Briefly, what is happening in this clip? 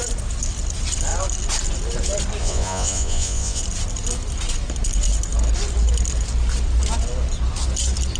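Metal medals on ribbons clinking and jangling together as they are handled, in many light metallic clicks, over a steady low rumble.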